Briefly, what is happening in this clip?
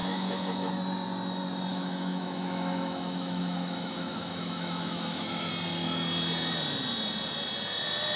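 WLToys V915 scale RC helicopter in flight, its Esky 370 electric motor and gears whining steadily over the rotor hum.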